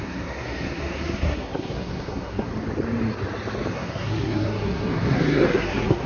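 Motor traffic with wind noise on the microphone: a vehicle's engine grows louder to a peak about five and a half seconds in, then fades.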